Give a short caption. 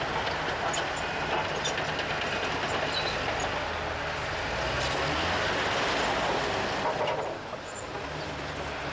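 Diesel earthmoving machinery working: a hydraulic excavator and a MAN dump truck running, with rock clattering and rattling into the truck's steel tipper body.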